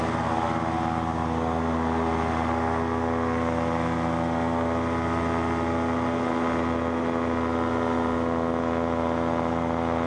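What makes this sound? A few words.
paramotor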